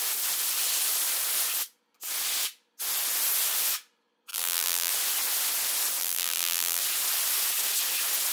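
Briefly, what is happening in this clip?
Compressed air hissing loudly from a long blow-gun nozzle as it blows water out of a model steam engine's boiler and base to dry them.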